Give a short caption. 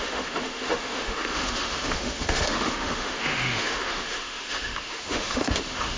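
Mountain bike riding down a loose dirt trail: tyres rolling and crunching over dirt and stones, with the bike knocking and rattling over bumps throughout, over a steady rumbling rush of noise.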